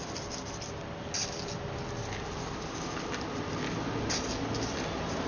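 Chocolate sprinkles being spooned from a plastic jar onto a pancake in a styrofoam box: a light pattering rattle, with a couple of sharp clicks about one and a half seconds in and again near four and a half seconds.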